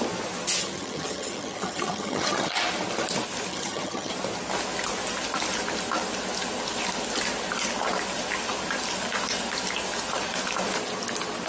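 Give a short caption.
A dog biting into a raw head of cabbage: scattered sharp crunches and crackles of leaves snapping and tearing.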